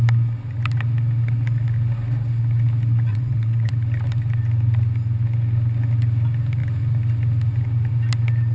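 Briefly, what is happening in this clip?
Ferry engines droning steadily with a low, even hum.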